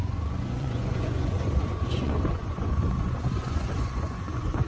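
Motorbike engine running steadily while riding, a continuous low hum with a faint steady whine above it, under road and wind noise.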